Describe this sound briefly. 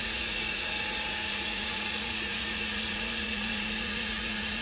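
Thermwood CNC router running steadily, its spindle giving a constant high hiss over a steady low hum, with no pauses or changes.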